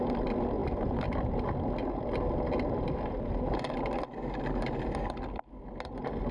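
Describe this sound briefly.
Mountain bike rolling fast over a rough dirt trail: a steady rumble of tyres and wind on the mounted camera, with frequent clicks and rattles from bumps.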